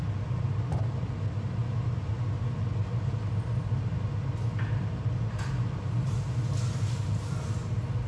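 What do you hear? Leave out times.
Cooking oil heating in a wok on a gas hob, over a steady low rumble.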